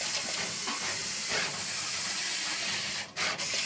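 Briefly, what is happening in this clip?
SMT pick-and-place machine running.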